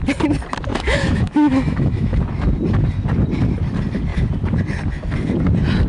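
Running footsteps and the jolting of a handheld camera as someone runs, a dense, loud, irregular thudding, with a few short voice sounds like laughs or gasps in the first two seconds.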